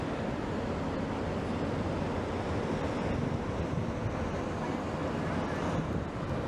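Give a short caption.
Steady wind buffeting the microphone.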